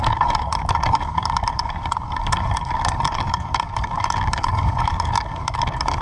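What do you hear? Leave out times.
A bicycle ridden over a bumpy sandy forest dirt track: steady rumble with constant rattling and small knocks from the bike and its mounted camera, under a steady high hum.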